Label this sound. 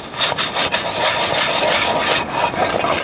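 pot scrubbing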